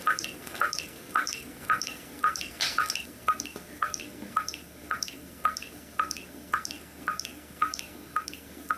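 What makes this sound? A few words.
water drip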